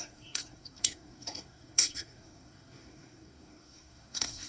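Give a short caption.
Steel spoon clinking against a stainless steel bowl while soaking fried vadas in water.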